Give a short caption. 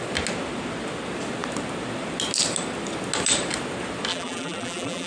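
Plastic Lego bricks being pulled apart by hand: scattered small clicks and snaps.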